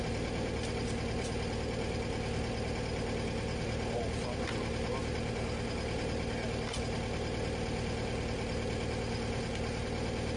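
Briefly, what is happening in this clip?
Skid steer engine idling steadily, with a few faint knocks from a steel digging bar chipping at the side of a rocky post hole.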